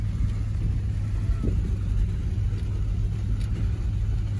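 Vehicle engine and cabin rumble heard from inside the cab: a steady low rumble.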